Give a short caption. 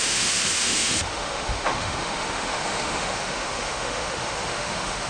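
A truck engine idles briefly.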